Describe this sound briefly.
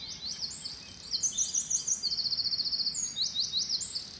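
Woodland birds singing, many overlapping chirps and short trills.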